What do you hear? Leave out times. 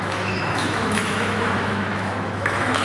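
Celluloid/plastic table tennis ball being struck by bats and bouncing on the table during a rally.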